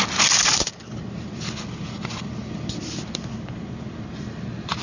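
A paper-wrapped roll of quarters broken open: a loud burst of crinkling paper and clinking coins lasting under a second. After it come only a few faint clicks.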